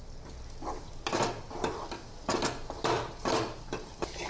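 Spatula scraping and knocking against a non-stick kadai as ground sweet corn paste is stirred while it fries in ghee, in irregular strokes, the loudest near the end.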